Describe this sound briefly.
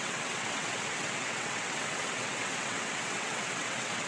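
Heavy typhoon rain pouring steadily onto a wet paved street, a constant loud hiss.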